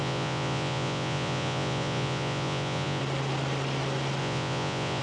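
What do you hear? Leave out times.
Robinson R44 helicopter heard from inside the cabin in flight: its six-cylinder Lycoming piston engine and rotors run steadily, a strong low hum over a broad rushing noise.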